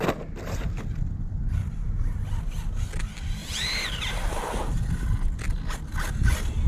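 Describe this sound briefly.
Electric RC short course truck with a sensored Reedy brushless motor driving on asphalt: the motor whines up and down, with scrabbling tyre and gravel noise and a steady low wind rumble on the microphone.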